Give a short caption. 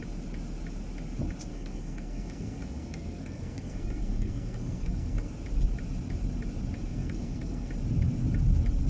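Car driving.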